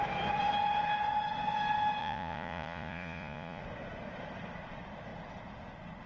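A steam locomotive's whistle sounds once for about two and a half seconds, a steady, slightly rising tone. Beneath it a goods train of box vans and a brake van rumbles past, fading as the train draws away.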